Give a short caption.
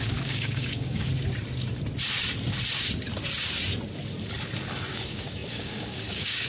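Water from a garden hose splashing and running on a wet concrete floor and wall, with repeated swishing strokes of a broom scrubbing the concrete.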